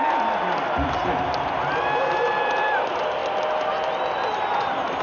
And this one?
Speech > Conversation / Crowd
Rock Concert Crowd 1
Crowd cheering at classic rock concert.
audience, shout, crowd, concert, cheers, cheer